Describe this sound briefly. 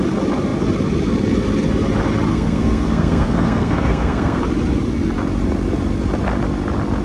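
Motorcycle engine running on the move, with wind buffeting the microphone.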